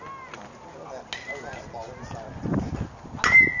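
Baseball bat striking a pitched ball for a base hit: one sharp, loud crack with a short ringing ping after it, about three and a half seconds in.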